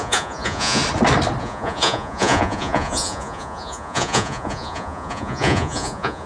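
Shed doors being shut and fastened: scattered clicks and knocks from the latch hardware, the sharpest about five and a half seconds in.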